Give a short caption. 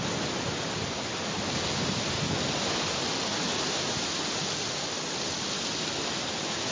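Ocean surf breaking and surging against rocks.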